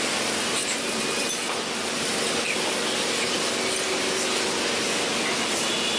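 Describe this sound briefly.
Steady, fairly loud hiss of background noise, with a faint low hum and a few small clicks.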